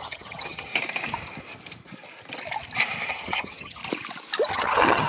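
Shallow river water trickling and lapping around legs set in the stream, with a few small clicks. Near the end comes a louder splash as feet stir the water.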